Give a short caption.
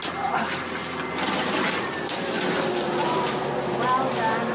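Leaves and branches rustling, with a few sharp cracks of snapping wood, as a tree is pulled down through tangled vines.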